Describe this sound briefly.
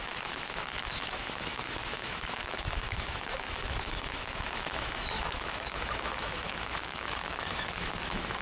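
Rain falling: a steady hiss dotted with many small raindrop ticks.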